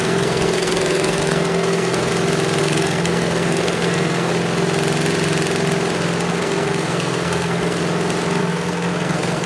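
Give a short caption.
Ducati MotoGP racing bike's V4 engine running steadily and loud.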